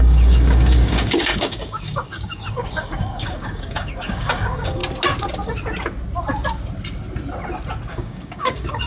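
A flock of desi hens clucking and giving short calls in a coop, with a few sharp knocks about one and a half seconds in and again near the middle.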